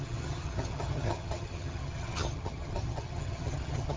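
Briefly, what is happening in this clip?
Freight train of container spine wagons and covered boxcars rolling past: a steady rumble with scattered wheel clacks over the rail joints.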